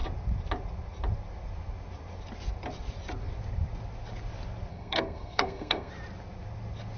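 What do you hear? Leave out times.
Irregular metallic clicks and clinks of a wrench being fitted to and turned on hose fittings, with the rustle of hands handling the hoses, over a low steady rumble.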